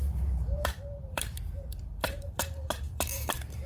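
A barked wooden baton striking the spine of a knife laid across an oak billet, driving the blade down to split wood off the side (batoning). About seven sharp knocks come in quick succession, starting about half a second in.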